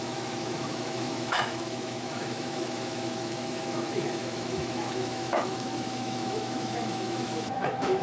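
Food sizzling on a hot pan or griddle, a steady hiss broken by three sharp clinks of a utensil. The sizzle cuts off suddenly about seven seconds in.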